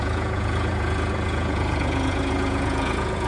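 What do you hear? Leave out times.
Diesel engines of a JCB 3DX backhoe loader and a Sonalika DI 60 tractor running steadily.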